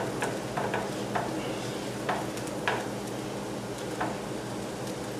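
Vegetable stir fry sizzling in a skillet while a silicone spatula stirs it, scraping and tapping against the pan a dozen or so times at irregular intervals.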